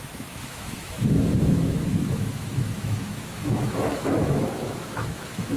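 Heavy rain falling steadily, then thunder breaks in about a second in with a loud low rumble that rolls on in waves and swells again midway.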